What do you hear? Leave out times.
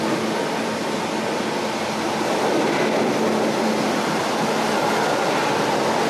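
São Paulo Metro Line 1 train moving along the platform: a steady rumble of wheels and traction equipment with faint humming tones, growing steadily louder.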